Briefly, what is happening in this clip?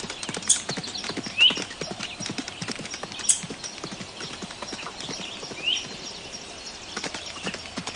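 A horse trotting, its hooves beating in a steady run of hoofbeats.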